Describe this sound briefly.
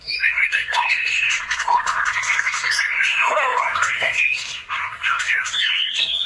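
White-rumped shama singing: a long, varied run of whistled and harsh chattering phrases.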